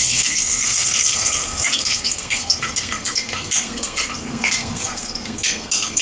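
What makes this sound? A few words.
frying oil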